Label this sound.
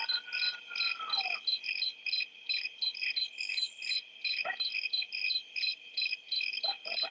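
insect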